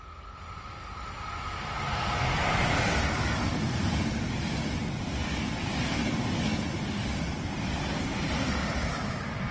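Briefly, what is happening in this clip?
An Intercity train hauled by two E414 electric locomotives in double traction runs through the station at high speed.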